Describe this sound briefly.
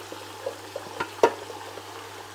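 Marinated mutton sizzling in hot mustard oil in an aluminium pressure cooker as it is added by hand, a steady frying hiss. A few sharp knocks break in.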